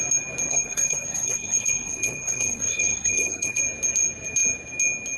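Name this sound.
bell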